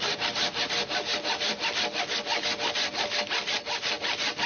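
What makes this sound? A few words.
saw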